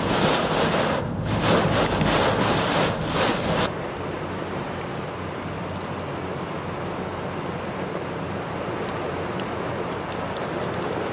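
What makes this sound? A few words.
rain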